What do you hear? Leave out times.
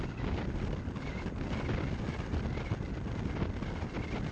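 Wind rushing over a windshield-mounted GoPro Hero Session on a moving car: a steady low rush of airflow buffeting the microphone.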